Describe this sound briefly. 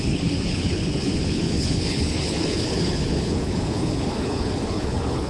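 Helsinki metro train pulling out of an underground station.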